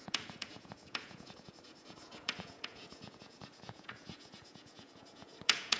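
Chalk writing on a chalkboard: faint scratching strokes with many light taps as letters are formed, and two sharper taps shortly before the end.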